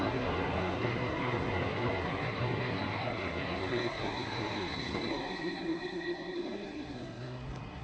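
Volgograd Metrotram light-rail tram running through an underground station: a rumble of wheels on rail with a steady electric whine, growing gradually quieter.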